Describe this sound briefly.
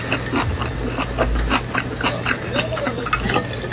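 Close-up eating sounds: a person chewing a mouthful of curry and rice.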